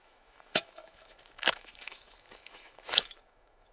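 Gear being handled: three sharp knocks spread about a second apart, with fainter rustling between them.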